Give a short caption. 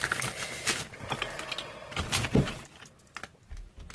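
Paper sheets and a plastic stencil being handled and laid on a desk.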